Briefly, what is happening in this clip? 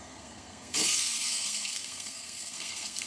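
A whole salt-marinated chicken is laid into a smoking-hot clay pot.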